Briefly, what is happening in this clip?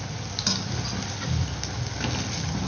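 Wheat-flour bondas deep-frying in hot oil in a kadai: a steady sizzle with scattered sharp crackles, while they are turned over with a perforated ladle.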